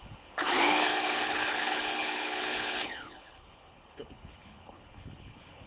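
Electric pressure washer running with a snow foam lance on its gun: a steady motor hum under the hiss of the foam spray, starting about half a second in and stopping abruptly after about two and a half seconds.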